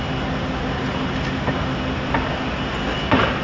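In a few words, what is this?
roof tiles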